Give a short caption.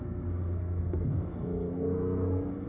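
BMW E46 M3's straight-six engine through a Supersprint exhaust, running at a steady pull on the move.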